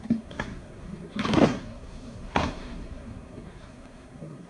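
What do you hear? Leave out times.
Cardboard boxes and packaging being handled: a scattering of sharp taps and knocks.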